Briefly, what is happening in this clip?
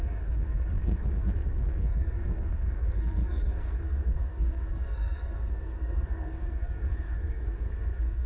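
Wind buffeting an outdoor nest-camera microphone.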